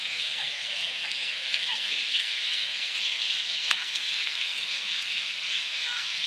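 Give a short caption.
Dense chorus of many birds calling at once, a steady chattering hiss of small chirps.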